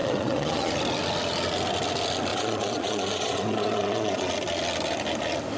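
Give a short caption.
Jeep Cherokee XJ's engine running steadily under throttle as it drives through shallow mud and water.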